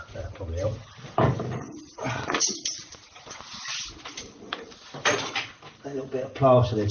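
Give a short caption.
A hand tool scraping and knocking away plaster at the wall, which was holding the stone worktop back from the wall. Irregular scrapes and taps.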